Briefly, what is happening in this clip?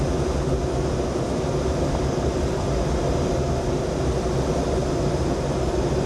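Steady low rumble of an airliner heard from inside the cabin during descent: engine and airflow noise.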